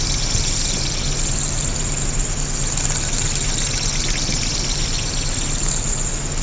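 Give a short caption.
Brass two-lobed fidget spinner whirring on its bearing as it spins between the fingers: a faint, high whir that swells and fades several times.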